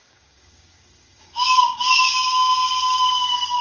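Handheld wooden train whistle blown in a short blast and then a longer one of about two seconds, sounding several steady tones together.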